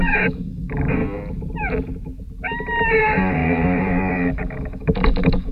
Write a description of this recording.
another contact microphone recording of the singing tree